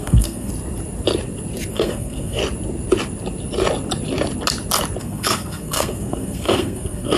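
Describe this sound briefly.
Close-miked eating: a person chewing and smacking with her mouth while eating rice and chicken gravy by hand, heard as many soft, irregular clicks and smacks over a faint hiss.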